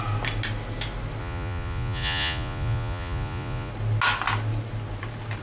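A steel spoon clinks against a small steel bowl and the rim of a nonstick kadai as whole coriander seeds are spooned into the dry pan. There are a few light clicks, a ringing clink about two seconds in, and a sharp tap just after four seconds, over a low steady hum.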